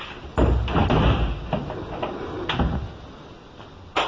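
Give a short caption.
Knocks and bumps on a wooden door.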